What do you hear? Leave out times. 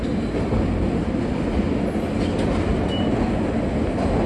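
R160 subway car running along the track: a steady rumble and rattle of wheels and car body.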